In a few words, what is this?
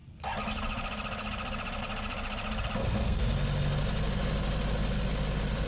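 aircraft engine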